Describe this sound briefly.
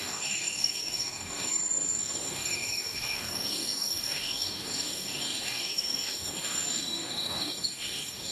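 Narrow-gauge scenic railway train running, heard from aboard: a steady rumble of wheels on the track with thin, high-pitched wheel squeals that come and go.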